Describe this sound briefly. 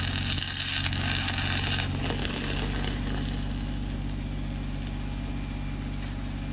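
Welding arc crackling and hissing while a nut is welded onto a sheared wheel-hub stud to heat it loose for extraction.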